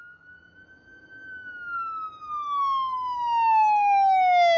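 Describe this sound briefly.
A siren wailing.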